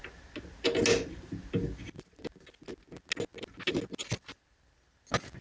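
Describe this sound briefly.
A few metal clicks and taps as a rough aluminium bar is set in a four-jaw lathe chuck.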